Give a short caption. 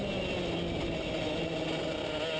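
Racing kart engine heard from on board, its revs climbing on the straights and dropping off into the corners again and again.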